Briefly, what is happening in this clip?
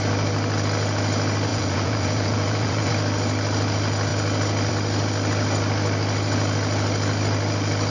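Lincoln SA-200 Pipeliner engine-driven welder being started: a few loud rough bursts.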